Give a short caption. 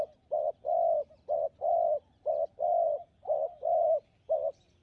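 Spotted dove.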